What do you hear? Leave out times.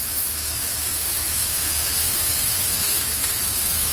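Aerosol spray paint can.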